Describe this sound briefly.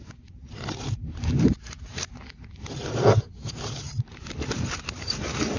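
Hands rummaging in a zip-lock plastic bag of 3D puzzle pieces, the bag crinkling and rustling in irregular bursts, with light clicks and taps as pieces are picked out and set down on a tabletop.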